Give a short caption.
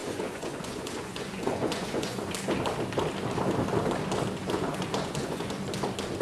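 An audience improvising a wordless sound piece: many hands and feet tapping, clicking and thumping in a dense, irregular patter.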